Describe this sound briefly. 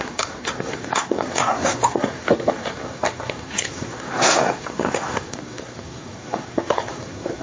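Close-miked biting and chewing of a chocolate-coated ice cream bar, its crisp chocolate shell cracking in many sharp crunches.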